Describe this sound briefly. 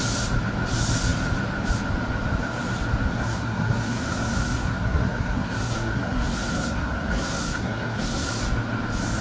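A foam sponge wiping white adhesive paste across a slipper's coloured rubber sheet.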